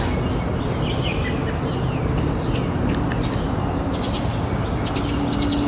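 Birds chirping in short bursts over a steady outdoor background hiss.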